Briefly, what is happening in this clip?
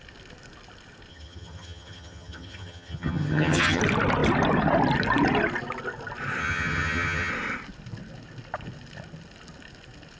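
Scuba breathing through a demand regulator, heard underwater.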